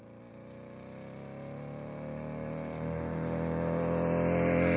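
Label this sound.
moped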